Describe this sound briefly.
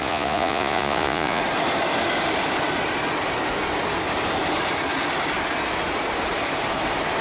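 Freight train cars rolling past at close range, a steady rumble of wheels on rail with thin, steady high ringing tones from the wheels.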